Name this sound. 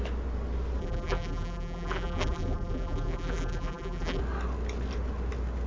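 computer mouse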